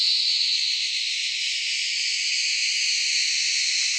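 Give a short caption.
Ambient soundscape opening with a dense, high, insect-like chirring that pulses rapidly and evenly.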